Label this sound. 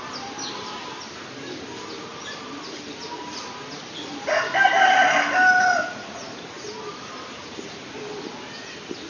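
rooster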